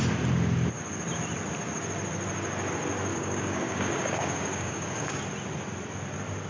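Insects trilling in a steady high-pitched drone. A low hum is heard in the first second and cuts off suddenly.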